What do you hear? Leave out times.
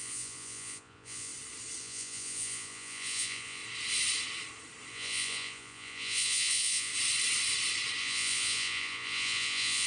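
Gravity-feed airbrush spraying paint: a hiss of air that stops and starts as the trigger is worked.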